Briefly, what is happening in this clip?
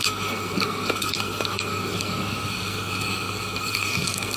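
A foil seal being picked at and peeled off the rim of a clip-top glass jar: scattered fingernail clicks and crinkling foil.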